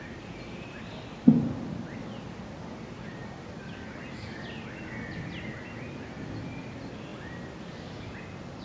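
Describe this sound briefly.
Birds chirping and calling over steady outdoor background noise.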